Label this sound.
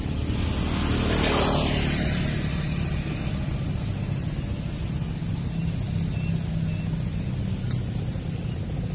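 engine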